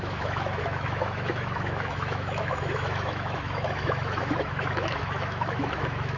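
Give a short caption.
Shallow creek water running and burbling over stones and gravel, a steady splashing trickle with many small crackles, with a low steady hum underneath.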